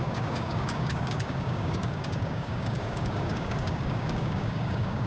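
Ride-on miniature railway train running along its track: a steady low rumble of wheels on rail, with scattered sharp clicks.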